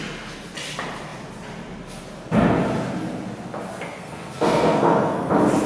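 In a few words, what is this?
thump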